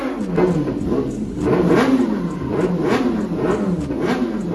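Kawasaki ZX-10R inline-four superbike engine being revved on the stand in repeated throttle blips, about one a second, the pitch rising and falling with each.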